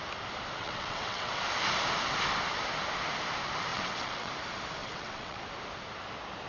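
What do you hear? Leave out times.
Heavy surf.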